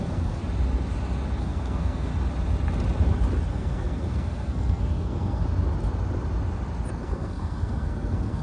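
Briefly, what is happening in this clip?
Steady low rumble of a car driving on a paved road, heard from inside the car: engine and tyre noise.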